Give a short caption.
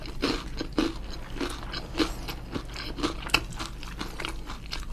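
Close-miked chewing of a hand-eaten mouthful of rice, grilled fish and vegetables.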